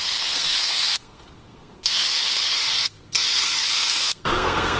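Aerosol spray can fired through its straw nozzle in three hissing bursts of about a second each, with short gaps between. A steadier low background noise takes over near the end.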